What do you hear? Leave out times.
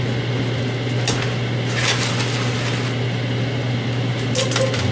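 Steady low electrical hum of room tone.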